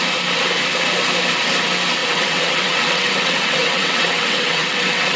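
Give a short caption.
Food processor motor running steadily with a constant hum, pureeing hummus while olive oil is drizzled in through the feed tube.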